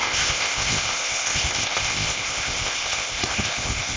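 Whole roast turkey sizzling in its juices in a hot cast-iron Dutch oven: a steady hiss with scattered small crackles.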